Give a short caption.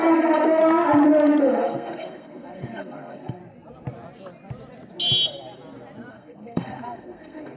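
Referee's whistle blown in three short blasts, between them loud drawn-out shouts.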